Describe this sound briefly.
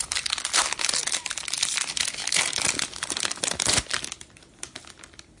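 Foil booster-pack wrapper crinkling and tearing as it is pulled open by hand.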